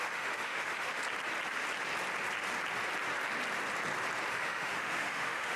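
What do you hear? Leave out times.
Audience applauding steadily in a hall after a choir performance.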